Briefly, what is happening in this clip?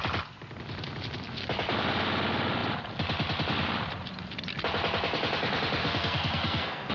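Automatic rifle fire in long bursts: a rapid rattle of shots, broken by a few short pauses.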